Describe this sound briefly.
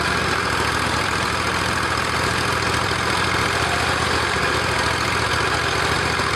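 25-horsepower Briggs & Stratton engine on a single-axle tractor, running steadily at a constant speed while it drives the machine's hydraulic pump.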